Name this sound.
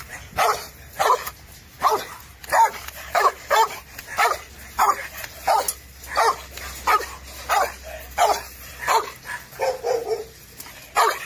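dog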